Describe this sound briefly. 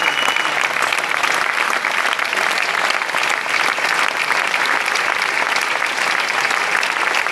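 A crowd applauding: dense, sustained clapping that holds steady throughout.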